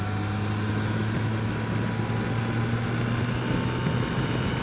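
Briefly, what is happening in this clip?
Yamaha FJR1300's inline-four engine humming steadily at cruising speed, heard from the rider's seat with road and wind noise.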